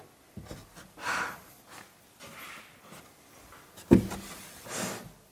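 A wide pine board panel handled on a wooden workbench: soft rubbing and sliding, then a solid wooden thump about three and a half seconds in as it is stood upright on the bench, and two lighter knocks near the end.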